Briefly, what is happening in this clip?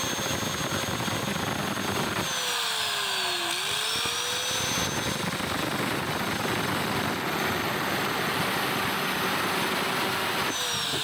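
Angle grinder with a cut-off disc cutting the stem of a motorcycle engine valve that spins in a drill chuck, grinding noise over both motors' hum.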